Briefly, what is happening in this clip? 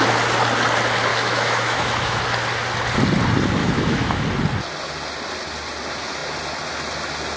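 Small outboard motor running steadily, driving an inflatable boat across the water, with water rushing and splashing along the hull.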